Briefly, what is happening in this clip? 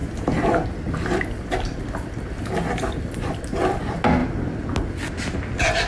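A spoon stirring a thick milky white sauce in a pan, scraping and clinking against the pan.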